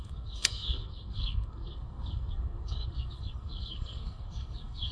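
Small birds chirping continuously: short, high, falling chirps several times a second, over a low steady rumble. A single sharp click about two-thirds of a second in.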